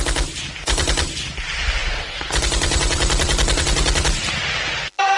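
Automatic machine-gun fire in rapid bursts of about ten shots a second. About four and a half seconds in, the gunfire gives way to a siren's steady wailing tone that rises slightly.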